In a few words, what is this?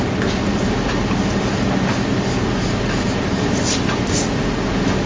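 pencil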